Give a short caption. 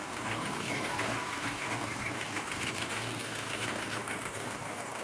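1977 Dodge W200 military truck's V8 engine idling steadily.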